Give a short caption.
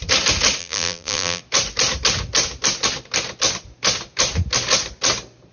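1970s Smith Corona Coronet Automatic 12 electric typewriter typing fast runs of sharp key strikes with short pauses, over the steady hum of its running motor.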